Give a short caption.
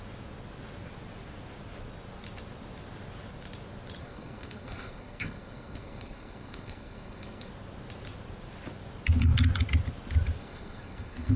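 Computer mouse and keyboard clicks against a quiet room.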